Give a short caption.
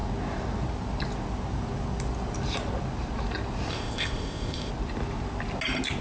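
A person chewing food, with a few sharp clicks of a fork on a ceramic plate.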